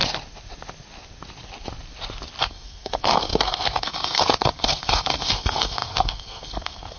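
Handling noise: fingers rubbing and knocking on the body of a small handheld camera, making irregular clicks and rustles on its microphone, busiest about halfway through.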